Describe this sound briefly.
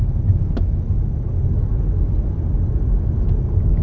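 Car driving along a town street, heard from inside the cabin.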